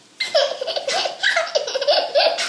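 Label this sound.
baby laughter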